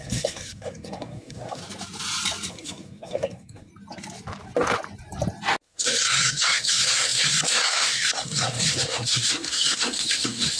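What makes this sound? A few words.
dirt crumbling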